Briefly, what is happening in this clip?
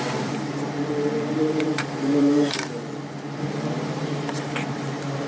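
A steady electrical hum, with scattered clicks and knocks of the plastic electrolyte pack and the charger clamps being handled on a new motorcycle battery.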